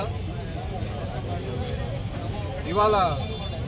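A man speaking in short phrases with a pause of about two and a half seconds between them, over a steady low rumble in the background.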